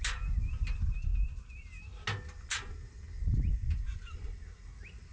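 Outdoor ambience: a steady low rumble with three sharp clicks and a dull thump, and faint high chirps of birds.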